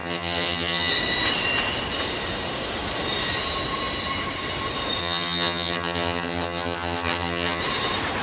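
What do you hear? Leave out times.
Freight train of autorack cars rolling past with a steady rumble of wheels on rail.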